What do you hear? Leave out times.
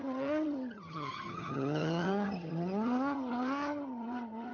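Straight-piped Audi R8 engine revving up and down repeatedly as the car spins donuts, with tyres screeching under wheelspin.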